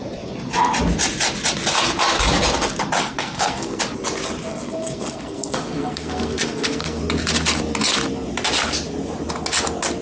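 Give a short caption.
Crisp baked meringue shell cracking and crunching as a utensil breaks into its top: irregular sharp crackles and scrapes, bunched in clusters.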